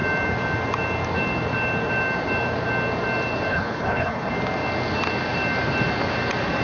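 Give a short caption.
Union Pacific hi-rail track inspection truck rolling slowly along the rails, its engine running and its rail wheels rumbling on the track.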